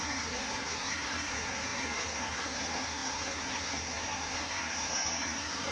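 Steady cabin noise inside a moving bus: engine drone and road rumble.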